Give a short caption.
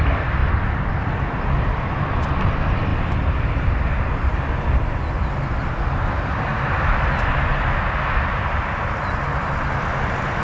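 ShinMaywa US-2 amphibian's four Rolls-Royce AE 2100J turboprops running on the ground, a loud, steady engine and propeller noise.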